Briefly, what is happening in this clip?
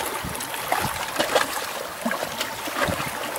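Small sea waves lapping and sloshing against the rocks below a seawall, in uneven splashes.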